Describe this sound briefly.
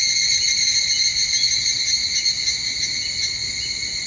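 A chorus of higurashi (evening cicadas, Tanna japonensis) singing: a high, rapidly pulsing trill that runs on throughout.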